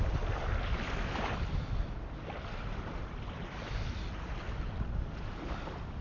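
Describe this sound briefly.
Wind buffeting the microphone in gusts, with small waves lapping at the shoreline.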